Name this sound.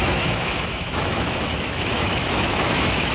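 rain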